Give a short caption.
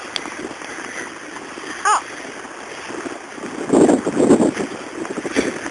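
Snowstorm wind buffeting the microphone.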